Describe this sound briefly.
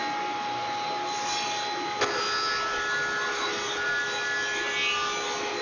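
Table saw running and cutting a walnut blank: a steady whine of motor and blade over the hiss of the cut.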